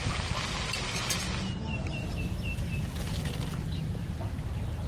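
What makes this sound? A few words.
bird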